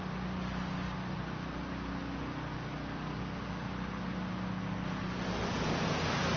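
Steady room tone: an even hiss with a few faint steady low hums, the hiss growing louder and brighter about five and a half seconds in.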